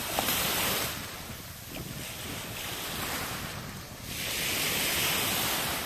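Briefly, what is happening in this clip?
Small sea waves breaking and washing up a sandy shore.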